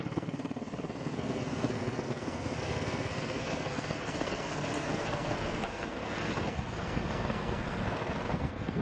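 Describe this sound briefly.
Firefighting helicopter flying low overhead: a steady rotor beat and turbine whine.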